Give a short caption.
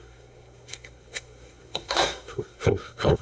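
Scissors snipping off the excess Arctic fox wing hair at a tube fly's tie-in, a few light clicks.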